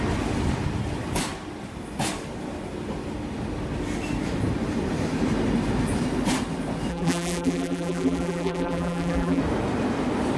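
TGV high-speed passenger cars rolling past close by: a steady rumble of wheels on rail, broken by a few sharp metallic clacks that come in two pairs.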